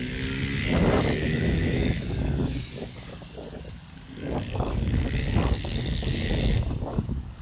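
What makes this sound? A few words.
dirt bike engine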